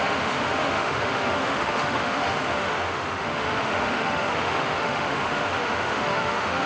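A large engine idling steadily: an even, low hum that does not change.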